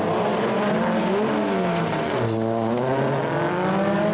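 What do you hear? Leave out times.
Several small rallycross cars of up to 1600 cc racing together, their engines revving up and dropping again and again through gear changes and throttle lifts, with several engine notes overlapping.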